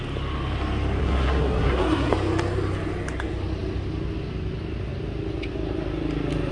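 A motor vehicle engine running, its rumble swelling about one and a half seconds in and then holding steady, with a few faint clicks over it.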